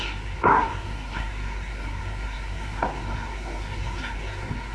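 Light kitchen knocks and taps of a utensil against a bowl and pot as chopped parsley is added to thick polenta, over a faint steady low hum. There is a sharp knock about half a second in and a softer one a couple of seconds later.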